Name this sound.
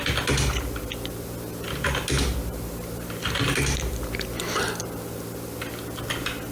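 computer keyboard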